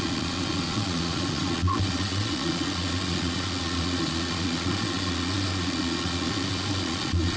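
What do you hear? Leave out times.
Flsun V400 delta 3D printer printing.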